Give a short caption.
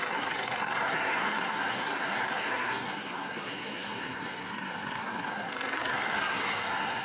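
US Coast Guard MH-65 Dolphin helicopter hovering low, its twin turboshaft engines and ducted-fan tail rotor giving a steady whine over the rotor noise.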